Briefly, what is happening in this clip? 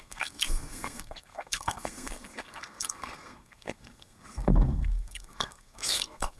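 Bear chewing and biting food, irregular wet crunches and clicks with a few louder knocks.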